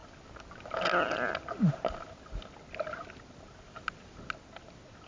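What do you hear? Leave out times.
Water sloshing and gurgling around a camera.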